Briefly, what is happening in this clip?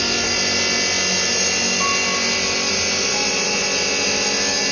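Water-cooled lab rock saw cutting a limestone sample for a thin section.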